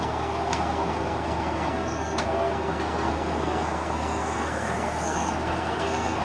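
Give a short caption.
City bus engine running steadily at low speed.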